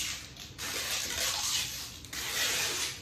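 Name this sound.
rose stems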